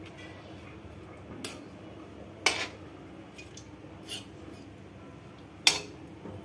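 A few light clinks of steel kitchenware over quiet room tone, the two loudest just over a third of the way in and about three-quarters through.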